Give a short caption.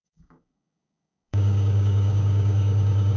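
Aluminium bar and metal tools handled and set down on a work mat, giving a run of short knocks and clicks.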